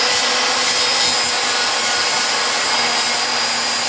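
Corded circular saw running steadily while its blade cuts through a square wooden post, finishing the last part of the cut.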